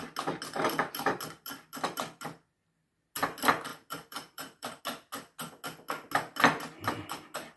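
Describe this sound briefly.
Wire whisk beating egg white and oil in a small bowl.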